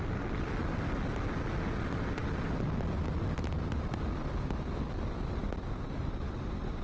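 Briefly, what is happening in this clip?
Royal Enfield Interceptor 650's 648 cc parallel-twin engine running at high speed under heavy wind rush on the microphone.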